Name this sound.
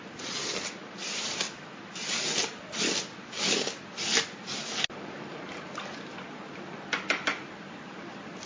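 trowel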